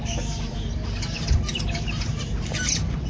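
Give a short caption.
Zebra finches calling.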